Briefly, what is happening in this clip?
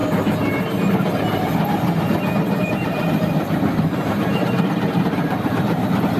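Tractor-based combine harvester on a John Deere 5075E running under load while it cuts paddy: steady diesel engine noise mixed with the clatter of the cutter bar, reel and threshing drum.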